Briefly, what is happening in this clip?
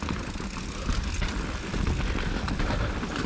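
Mountain bike ridden down a rough dirt singletrack: a steady low rumble of wind and tyre noise, broken by many sharp rattles and knocks from the bike.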